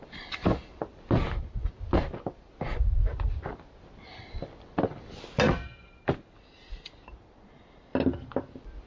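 A boot kicking and stamping on a long steel bar fitted to a grader's wheel nut, to loosen the nut: a series of irregular thunks and clanks. The strike about five and a half seconds in is the loudest and gives a short metallic ring.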